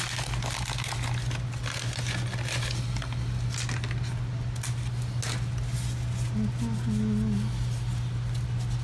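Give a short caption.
Waxed-paper wrapper of a 1986 Topps card pack crinkling and tearing as it is handled.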